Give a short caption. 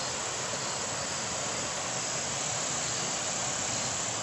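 Insects chirping in quick, even pulses over a high steady trill, above a steady rushing hiss.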